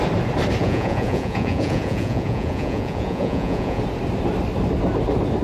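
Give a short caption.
Electric multiple unit (EMU) suburban train running fast, heard from inside through an open barred window: a steady, loud rumble of wheels on rails.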